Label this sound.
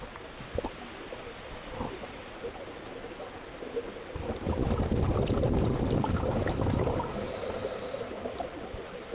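scuba bubbles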